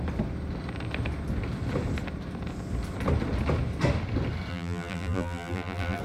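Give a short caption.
Konan Railway 7000-series electric train running, heard inside the front cab: a steady low rumble with many scattered creaks and clicks.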